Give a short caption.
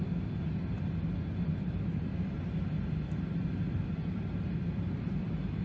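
Steady low drone of the cabin noise inside an Airbus A380 in flight.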